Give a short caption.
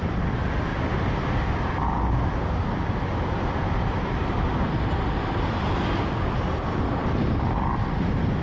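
Steady road noise from a moving vehicle, mostly a low rumble, with a few short higher blips coming and going.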